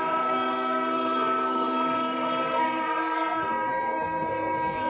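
Ship horns blowing long, steady notes, several tones overlapping in a chord that changes about three seconds in.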